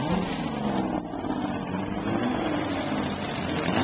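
Engine of a vintage open-cockpit sports racing car accelerating past and away, its pitch rising just after the start and again near the end.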